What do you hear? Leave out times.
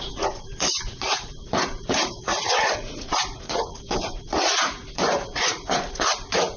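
Spatula stirring and scraping semolina and sugar in a non-stick frying pan.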